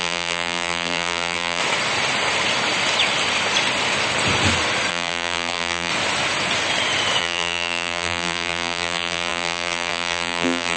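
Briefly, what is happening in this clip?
Steady rain falling on garden foliage and bare soil, an even hiss of drops on leaves. Three short falling whistles sound over it.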